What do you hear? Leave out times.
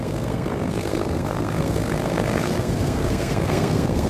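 Cessna 172 piston engine and propeller running close by at low power.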